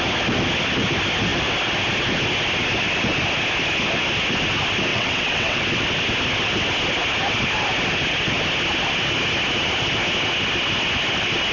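Stadium crowd noise at a football game: a loud, steady, unbroken din with no pauses.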